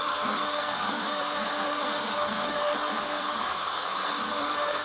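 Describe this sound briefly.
CNC router running steadily as a V-bit carves lettering into an end-grain wooden board.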